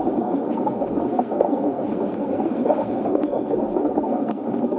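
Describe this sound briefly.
Steady bubbling, churning water noise with no breaks.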